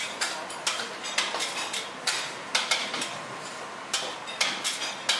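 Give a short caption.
Metal ladle scraping and clanking against a steel wok as noodles are stir-fried, in quick irregular strikes over a steady hiss.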